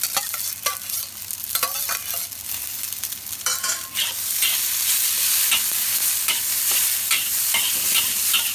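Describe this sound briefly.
Fried rice with diced chicken thigh and egg stir-frying in a hot wok.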